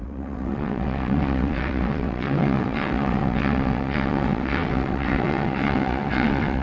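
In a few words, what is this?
vehicle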